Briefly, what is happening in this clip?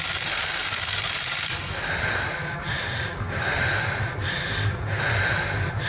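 Film soundtrack.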